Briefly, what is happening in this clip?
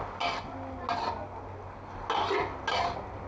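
Metal spatula scraping and clanking against a thin aluminium wok as water spinach is stir-fried, about eight irregular strokes over a steady low hum.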